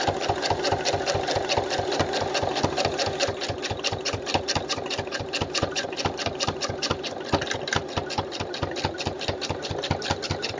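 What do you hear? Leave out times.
Domestic sewing machine stitching at a steady high speed during free-motion quilting.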